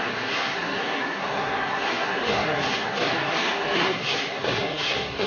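Motor-driven three-roll plate rolling machine running, its rollers turning and bending a large steel ship plate into a cone; a steady mechanical drone, with a rhythmic rasping about three times a second from about halfway.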